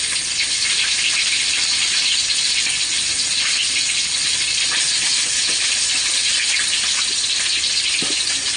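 Pieces of red arowana frying in hot oil in a wok over a gas burner: a steady sizzle with many small crackles and pops.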